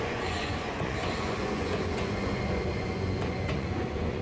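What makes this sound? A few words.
train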